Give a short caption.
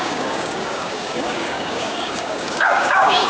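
Dogs barking and yipping.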